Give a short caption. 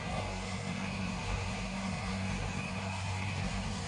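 Motorcycle engine running at a steady low note while riding.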